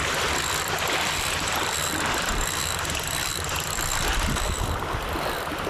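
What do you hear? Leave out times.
Small waves lapping and washing over shoreline rocks, with wind buffeting the microphone.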